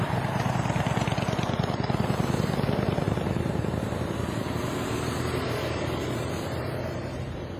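Several motorcycles passing on the highway, their engines loudest about two to three seconds in and then fading.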